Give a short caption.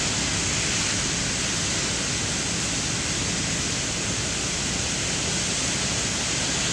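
Floodwater pouring through the open gates of a river dam and churning in the river below: a loud, steady, unbroken rush of water.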